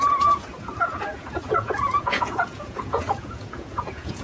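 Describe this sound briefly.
A flock of country chickens, hens and roosters, clucking throughout, with a few longer drawn-out calls.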